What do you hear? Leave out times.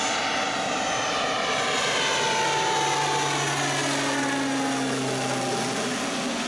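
Antonov An-2 biplane with a Honeywell TPE331-12 turboprop conversion flying past: the turbine and propeller sound grows louder as it approaches.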